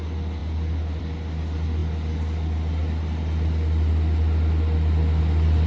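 Low, steady drone of a Class 175 diesel multiple unit's engines as the train approaches along the through line, growing gradually louder as it draws closer.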